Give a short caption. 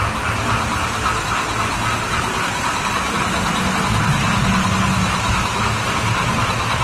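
Model trains running on the layout's track.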